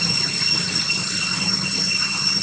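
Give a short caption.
Steady outdoor background: a continuous high-pitched insect tone with a low, even hum beneath it, with no calls or knocks standing out.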